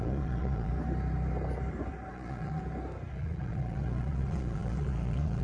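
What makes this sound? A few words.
vehicle engine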